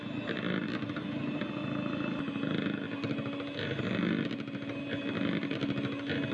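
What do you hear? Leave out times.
Electric hand mixer running steadily, its beaters whisking liquid cake batter in a bowl.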